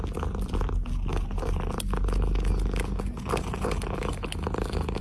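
Domestic cat purring steadily, a low, even rumble.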